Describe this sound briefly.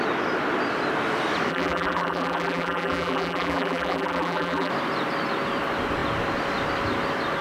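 Steady rushing jet engine noise from airliners at the airport.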